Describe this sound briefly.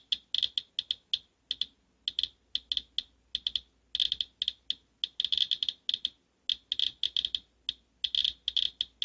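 Radalert Inspector Geiger counter clicking fast and irregularly in uneven clusters as it reads around 460 to 530 counts per minute against a used space-heater air filter. The high click rate is the sign of radioactive material built up in the filter.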